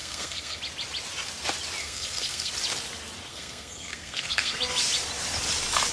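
Birds chirping in about four quick runs of short, high notes over faint forest background.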